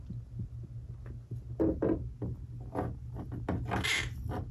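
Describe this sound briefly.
Quaker parrot handling wooden sticks on carpet against a door.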